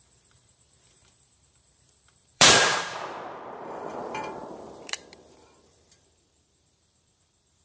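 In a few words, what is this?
revolver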